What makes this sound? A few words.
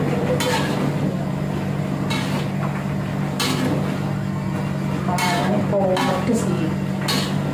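wok stirring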